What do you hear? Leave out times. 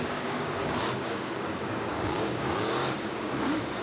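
Dragon monster truck's supercharged V8 engine revving hard, its pitch rising and falling again and again as the truck rears up on its rear wheels.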